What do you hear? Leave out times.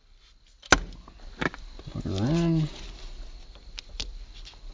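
Scattered metallic clicks and clinks of a ratcheting wrench working the mounting bolts of a diesel tractor's fuel shutoff solenoid.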